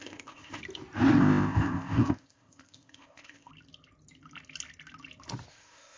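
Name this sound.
dripping water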